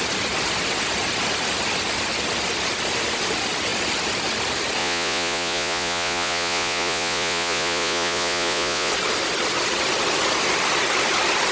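Heavy rain pouring down steadily, an even hiss that cuts off suddenly near the end.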